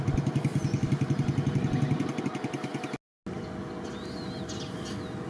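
An engine idling close by with a rapid, even pulse, which fades away a little after two seconds in. After a brief dropout comes a steadier, quieter engine hum with birds chirping over it.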